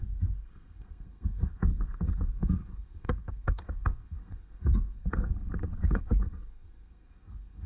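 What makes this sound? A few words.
hose handling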